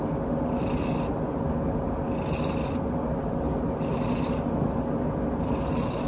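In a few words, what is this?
cat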